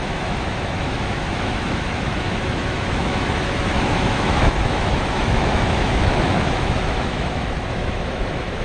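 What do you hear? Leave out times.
Steady rush of wind over the onboard camera's microphone of a Wing Dragon FPV plane in flight, with the plane's motor and propeller humming faintly and steadily underneath.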